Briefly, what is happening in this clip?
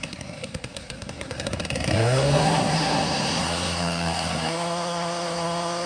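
Gas chainsaw idling with short throttle blips.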